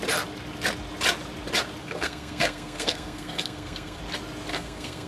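Mushroom pulp being pressed through a stainless steel chinois: a run of short scrapes and taps on the metal mesh, about two a second at first and then further apart, over a steady low hum.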